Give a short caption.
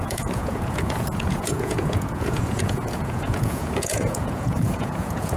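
Footsteps walking on a paved path, with scattered sharp clicks and a few low knocks from a hand-held phone being handled.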